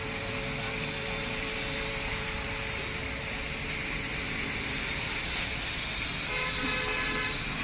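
Steady road traffic noise with a constant low engine rumble from passing vehicles.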